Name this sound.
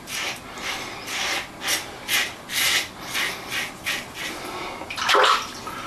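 safety razor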